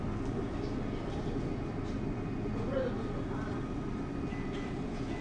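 Steady low rumble of the ventilation around a tabletop yakiniku grill, with faint voices in the background.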